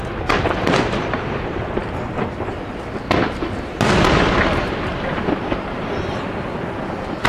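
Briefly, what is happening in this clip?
Aerial fireworks shells bursting: six sharp booms at uneven intervals.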